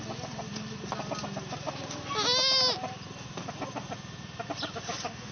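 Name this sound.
goat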